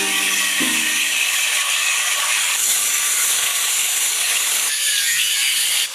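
Angle grinder with a cutoff disc cutting into 3/16-inch-wall square steel tube: a steady, hissing grinding of abrasive disc on steel.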